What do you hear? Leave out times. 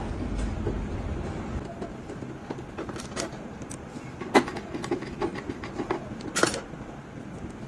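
Small screwdriver fitting screws into the metal rear panel of a streamer-DAC chassis: faint, scattered clicks and ticks.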